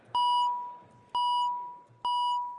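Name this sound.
gavel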